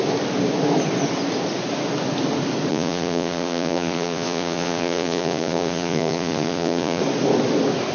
Las Kabacki, Warsaw, Poland - Forest sound
Sunny late winter day. Birds are singing, jets overhead, later a dog (my) can be heard passing.